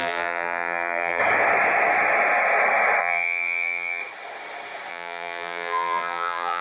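Shaper Origin handheld CNC router running with its dust-extraction vacuum hose attached: a loud, steady rushing whine of motor and suction, which eases to a quieter steady run about three and a half seconds in.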